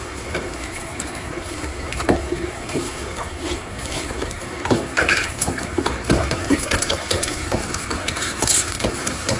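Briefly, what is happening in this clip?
Water trickling and bubbling in a small turtle tank from its filter.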